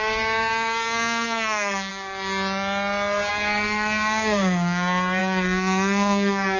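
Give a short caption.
Small two-stroke glow engine of a control-line model airplane running at full throttle in flight. Its pitch rises and falls over and over as the plane circles and manoeuvres.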